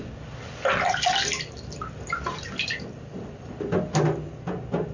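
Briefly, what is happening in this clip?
Yanagiba sashimi knife blade rubbed back and forth by hand on a wet whetstone: steel scraping on stone.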